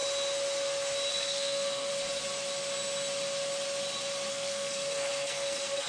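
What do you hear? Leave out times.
Vacuum running with a steady whine, its hose sucking leftover yellow jackets and scraps of paper nest off the bottom of a plastic bin, with a few brief knocks as debris is pulled in.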